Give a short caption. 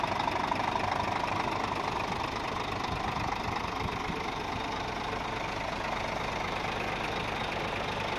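Scania R 450 tractor unit's 13-litre inline-six diesel idling steadily.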